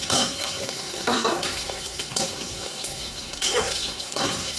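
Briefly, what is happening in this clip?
Cubed potatoes frying in hot oil in a thick-bottomed kazan, a steady sizzle throughout. A metal spoon stirring them scrapes and knocks sharply against the pot several times.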